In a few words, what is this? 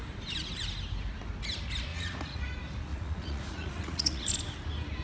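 bird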